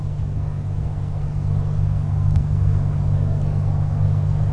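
Cessna T182T Turbo Skylane's turbocharged six-cylinder Lycoming engine and propeller droning steadily as the aircraft comes in on landing approach, growing slowly louder as it nears.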